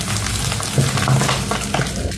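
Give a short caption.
Bare hands crushing and sifting a crumbly, powdery block mixed with confetti and glitter: a gritty crunching and rustling hiss with many small crackles, easing off in a few short lulls.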